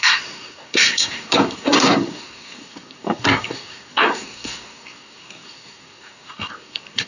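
Irregular clicks, knocks and short rustles from handling at the lecture desk as the laptop is worked. One sharp click comes about three seconds in, and it grows quieter in the last few seconds.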